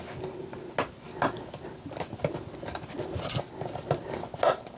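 Engineer PZ-56 screw extraction pliers biting on and twisting a Phillips machine screw out of wood: a handful of sharp metal clicks and creaks at irregular intervals as the jaws grip and the screw turns.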